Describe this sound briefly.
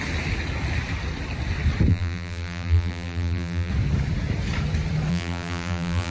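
Wind rushing and buffeting on a phone microphone, a steady noise.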